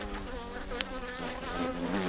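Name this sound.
bees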